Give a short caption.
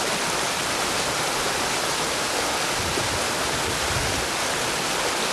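Steady rushing water like a stream, an even hiss spread from low to high.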